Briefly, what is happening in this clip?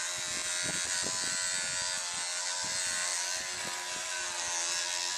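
Battery-powered oscillating electric toothbrush buzzing steadily as its brush flaps a plastic paddle to drive a milk-carton toy boat. Gusts of wind buffet the microphone underneath.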